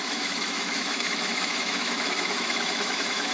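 Shop Fox M1018 metal lathe running steadily under power feed, its carbide bit turning down a spinning piece of oak.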